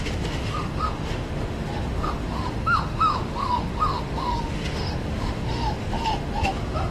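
Young puppies whimpering: a string of short, high, squeaky cries, each falling in pitch, coming thick and loudest in the middle and thinning out near the end.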